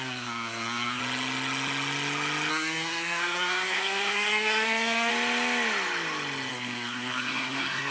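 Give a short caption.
Jeep Cherokee XJ engine revving hard through an all-wheel burnout, with its tyres spinning and squealing on the wet pad.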